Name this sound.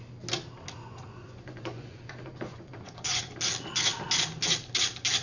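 ratchet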